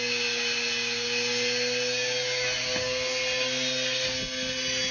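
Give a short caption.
Washing machine running flat out as it self-destructs: a steady motor whine with scattered clattering knocks.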